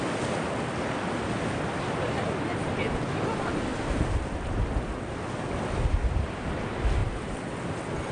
Rotsidans naturreservat, by the seaside
In the very last of august a sonic picture of this stony beach in the nature reserve of Rotsidan is taken. One of this summers last (?) bumblebees is flying by as the rain is starting to drop on the zoom recorder. Some talks by two students under an umbrella is to be heard around 10 meters away with the seawaves surrounding another 30 meters away. Mobile-camera photoclicks and annoying mobile radiowaves interference in the ending.
Sweden